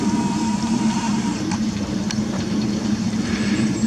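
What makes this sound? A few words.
engine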